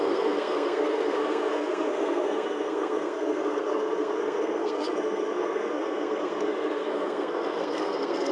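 Heng Long M1A2 Abrams RC tank driving: a steady mechanical whir with a faint whine, and a few short clicks about halfway through and near the end.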